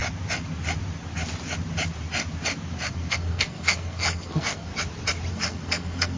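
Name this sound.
clicks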